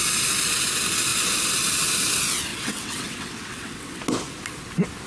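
Lit fuse of a firecracker hissing steadily for nearly three seconds, then fading away. A few short sharp knocks follow near the end.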